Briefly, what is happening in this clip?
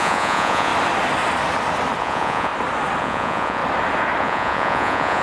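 Steady rushing roar of road traffic.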